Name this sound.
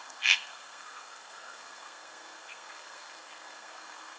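heron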